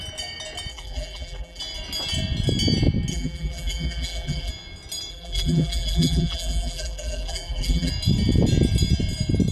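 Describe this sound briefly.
Many cowbells on grazing cattle ringing together, a steady jangle of overlapping bell tones, with wind buffeting the microphone in repeated gusts.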